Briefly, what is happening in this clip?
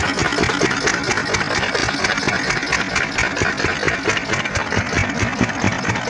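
Old single-cylinder stationary diesel engine of an irrigation pumpset, running steadily with an even, rapid beat.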